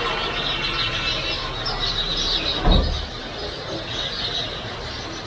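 Many birds chirping and chattering together in a steady dusk chorus over a low background rumble, with a brief low thump about halfway through.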